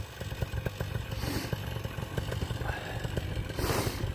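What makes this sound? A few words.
paramotor engine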